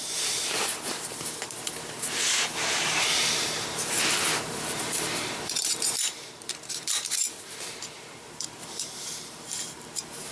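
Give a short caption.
Steel parts of a Morse taper wedge locking key being handled and worked with a screwdriver and hex key: scattered light metal clicks, taps and scraping.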